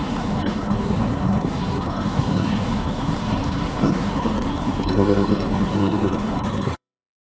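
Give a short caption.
Steady electric hum of a small motor-driven circulation pump and ultrasonic equipment running on a water tank.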